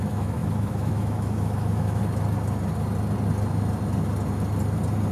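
Light single-engine aircraft's piston engine and propeller running steadily, heard from inside the cockpit as an even low drone.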